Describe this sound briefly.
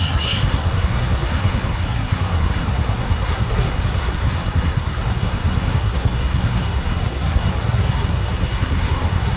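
Motorcycle engines idling in stopped city traffic, a steady low rumble.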